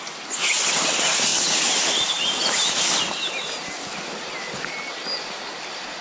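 Close rustling of a fleece sleeve and hands handling a spinning rod and reel right at the microphone, lasting about three seconds from about half a second in. After it comes a quieter outdoor background with short, high bird chirps.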